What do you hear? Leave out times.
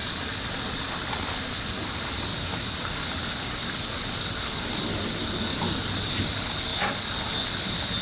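A rough collie nibbling and crunching kernels off a corn cob held in a person's hands.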